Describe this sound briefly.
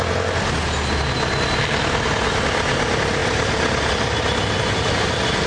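Loud street traffic.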